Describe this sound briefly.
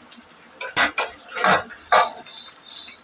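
Battered baby corn deep-frying in hot oil in a steel kadai: a steady high sizzle with small crackles.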